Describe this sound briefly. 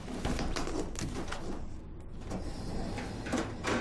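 Metal sliding and clattering.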